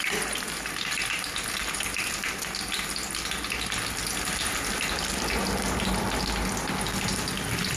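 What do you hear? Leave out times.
Battered banana fritters deep-frying in hot oil in a wok: a steady sizzle with frequent small crackling pops.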